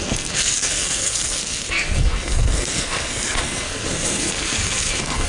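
Food sizzling on a hot stone slab over a wood fire, a steady hiss with scattered sharp crackles from the fire.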